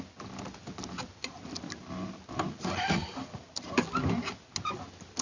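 Fishing hand line being pulled and worked through the hands: irregular rustling and scraping with light clicks and a few short squeaks.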